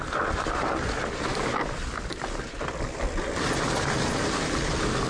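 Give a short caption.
Mountain bike rolling fast over a rough trail: tyres crunching on dirt and leaves, with knocks and rattles from the bike and wind rumbling on the camera microphone.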